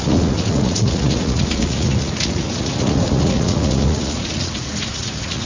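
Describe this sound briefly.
Heavy rain falling steadily, with thunder.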